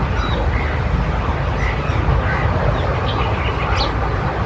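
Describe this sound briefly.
Plain prinia calling.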